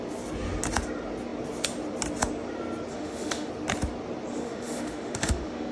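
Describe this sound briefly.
Pokémon trading cards being flipped through by hand one at a time, each card slid off the stack with a short, sharp flick.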